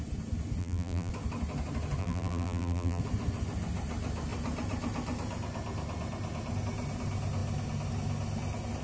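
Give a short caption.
Front-loading washing machine on its spin cycle with an unbalanced load.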